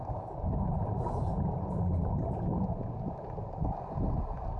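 Underwater ambient noise picked up by a GoPro inside its housing: a low, uneven rumble that swells and dips, with no distinct events.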